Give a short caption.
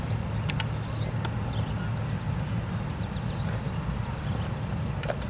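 Open-air ambience: a steady low rumble of wind on the microphone, with a few scattered sharp clicks.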